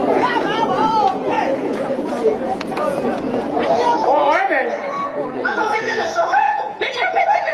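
Several voices talking over one another, with a man speaking into a microphone among them.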